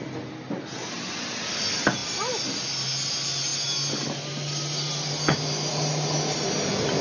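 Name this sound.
power tool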